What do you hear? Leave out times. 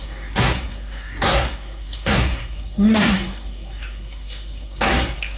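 Close-up eating sounds from a person chewing a mouthful of chapati and spicy prawn chukka.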